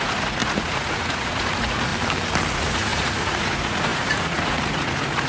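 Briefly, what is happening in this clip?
Steady rain falling.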